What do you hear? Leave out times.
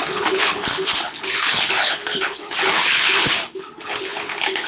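Packing noise: plastic wrap and styrofoam boxes rustling, crinkling and rubbing as they are handled, with a few knocks. Voices chatter in the background.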